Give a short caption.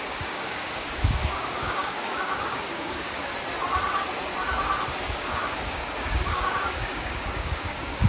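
Homemade thermal fogging machine running, a steady loud hiss-like noise as it spews insecticide smoke, with irregular low thumps on the microphone.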